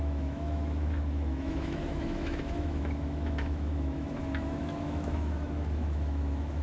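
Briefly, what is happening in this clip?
Bobcat E45 mini excavator's diesel engine running steadily under load from the cab, with a hydraulic whine that wavers in pitch as the boom and bucket move. A few sharp clicks and scrapes of rock in the bucket.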